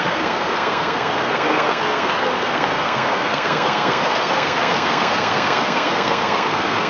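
A creek rushing steadily, a constant even hiss of running water.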